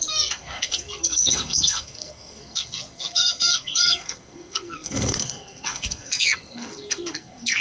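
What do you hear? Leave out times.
A flock of budgerigars chirping and chattering.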